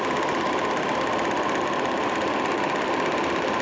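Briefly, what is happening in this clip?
Home-movie film projector running: a steady, even mechanical whir and clatter with a constant hum.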